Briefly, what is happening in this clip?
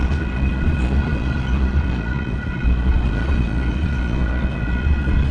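Double-stack intermodal container train rolling past.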